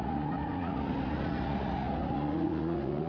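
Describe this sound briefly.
Drift car engine heard from inside the cabin on a drift run. The revs sweep up and down over and over as the throttle is worked, under tyre squeal.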